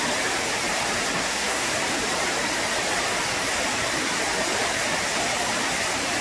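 Steady rush of running stream water, an even hiss with no breaks or changes.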